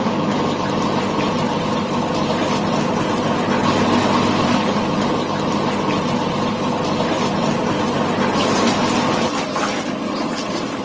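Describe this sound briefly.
Hoovermatic De-Luxe T5004 twin-tub washing machine running its wash: the Hoover pulsator motor hums steadily while it churns the soapy wash water, with constant sloshing and splashing.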